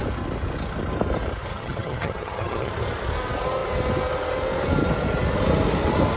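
Kubota M6040 tractor's diesel engine running steadily under load as it pulls a disc plough through dry ground.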